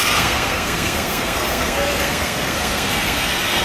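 Steady low rumble of a large airport terminal hall, with a short hiss right at the start.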